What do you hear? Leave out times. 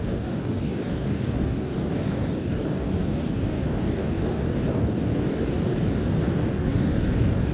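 Ocean surf washing onto a sandy beach, a steady rush with wind buffeting the microphone and no distinct separate sounds.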